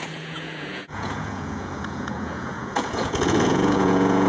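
Walk-behind lawn mower's small engine starting about three and a half seconds in, just after a sharp click, then running loud and steady.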